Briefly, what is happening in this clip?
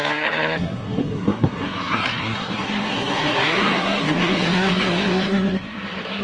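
Rally cars driven hard past the camera, their engines revving up and dropping back through gear changes.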